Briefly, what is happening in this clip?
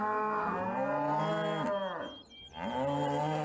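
Cattle mooing, several long calls in turn.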